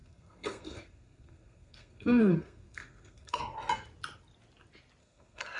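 Eating sounds: a metal spoon clinking and scraping in a glass bowl of congee, with chewing. A short falling vocal hum comes about two seconds in.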